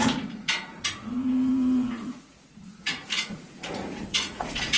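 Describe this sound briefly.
Charolais cattle mooing, several drawn-out moos one after another.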